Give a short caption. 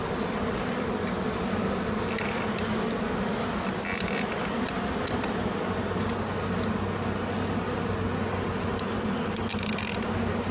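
Honeybees buzzing around an open hive, a steady low hum. Scattered short clicks and rustles come from the hands working a wooden frame and a plastic zip tie.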